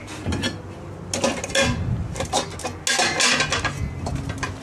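Metal cooking plates for a Cobb grill clattering and scraping against the grill's stainless steel bowl as they are stacked inside it, in two main bursts about one and a half and three seconds in.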